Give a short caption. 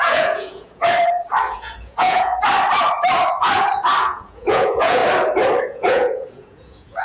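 Several kennel dogs barking and howling together without a break, with long held calls that wander in pitch mixed with many short sharp barks.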